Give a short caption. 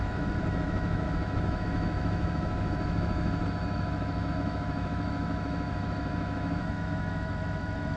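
Steady helicopter noise heard from aboard the aircraft: a constant rushing hum with several steady high whining tones from the turbine.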